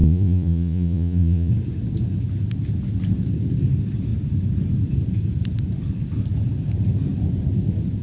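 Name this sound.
thunder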